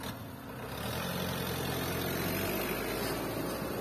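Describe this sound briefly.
Diesel engines running while a Hyundai excavator tips its bucket of soil into a dump truck, with a few sharp knocks from the bucket and falling earth.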